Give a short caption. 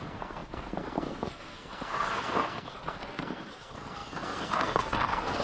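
Skis scraping and hissing over packed snow on a downhill run, swelling louder with the turns, with wind buffeting the microphone.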